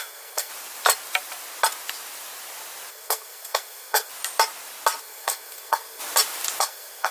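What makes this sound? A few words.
axe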